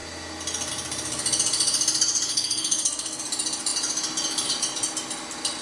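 Reel grinder spin-grinding the blades of a mower reel: a steady motor hum, joined about half a second in by a loud, fast, high-pitched grinding as the wheel runs along the turning reel blades.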